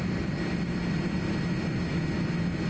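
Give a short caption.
Boeing 787-9 cabin noise on the ground before takeoff: a steady low rumble of the jet engines at idle and the air system.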